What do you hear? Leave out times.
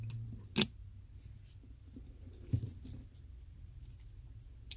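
Small plastic clicks as a key fob is put back together: a coin-cell battery set into its holder and the circuit board dropped into the plastic case.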